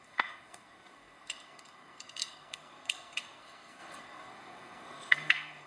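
Metal type sorts clicking as they are picked from the type case and set into a metal composing stick. Two sharper clicks, about half a second in and near the end, with a few lighter clicks in between.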